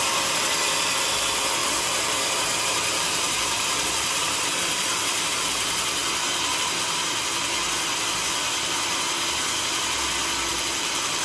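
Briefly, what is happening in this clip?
Band sawmill cutting through a large teak log.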